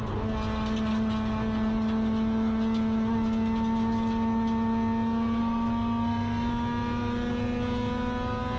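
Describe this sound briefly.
Mazda RX-8's 13B Renesis rotary engine running hard through a long-tube exhaust with a Borla muffler.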